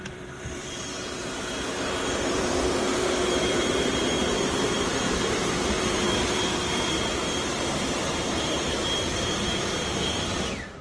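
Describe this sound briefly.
Handheld leaf blower running.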